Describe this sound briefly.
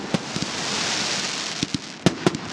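Multi-shot consumer fireworks cake (the C9011 Imperatorsky) firing: irregular sharp bangs of shots and bursting shells over a continuous crackling hiss.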